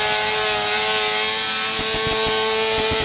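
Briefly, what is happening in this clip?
Honda CBR600F2 inline-four engine held at high revs in a burnout, with the hiss of the spinning rear tyre.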